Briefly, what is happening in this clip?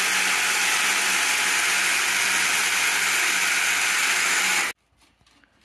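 Handheld power drill boring into a brick wall.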